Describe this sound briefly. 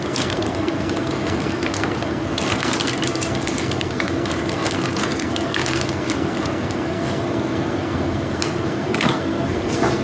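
Plastic bags of frozen chopped spinach crinkling and rustling as they are handled, with scattered clicks and taps in irregular bursts. A steady low hum runs underneath.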